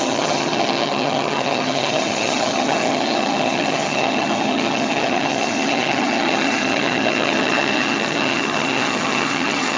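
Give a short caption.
A Super Stock pulling tractor's turbocharged diesel engine running flat out as it drags the weight sled down the track. The roar is loud and steady.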